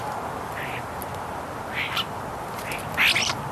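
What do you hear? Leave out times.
Common starlings calling at a feeder.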